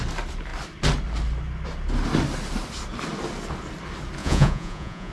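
Handling noises: several knocks and bumps with some rustling as objects are moved about, the loudest bump about four and a half seconds in, over a steady low hum.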